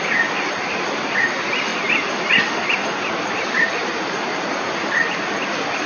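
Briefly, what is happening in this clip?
Forest ambience: a steady high insect hum.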